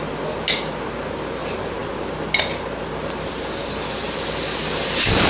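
Stovetop pressure cooker on a lit gas burner: a low steady hiss with two light ticks, then about five seconds in a sudden loud burst of steam hissing out of the cooker.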